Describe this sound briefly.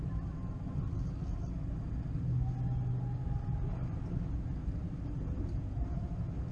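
Wind rumbling steadily on the microphone aboard a small boat.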